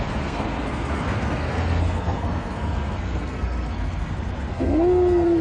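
Street noise with wind buffeting the phone microphone and a steady low traffic rumble. Near the end a man's voice lets out one drawn-out "oh~", rising at first and then sliding slightly down.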